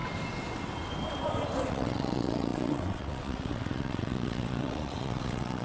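Steady rush of wind on the microphone and street traffic noise from riding a bicycle along a city road, with a few faint thin tones near the start.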